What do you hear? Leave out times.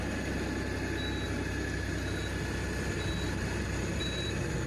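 LS 4140 tractor's diesel engine idling steadily.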